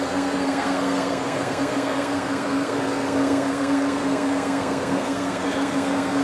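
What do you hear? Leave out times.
Industrial continuous fryer line running: steady machine noise from the conveyors and their geared motors, with a constant hum.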